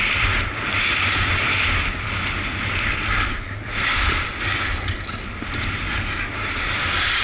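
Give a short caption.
Skis scraping and hissing over hard-packed snow, the hiss swelling and fading with each turn, over a steady low rumble of wind on the GoPro's microphone.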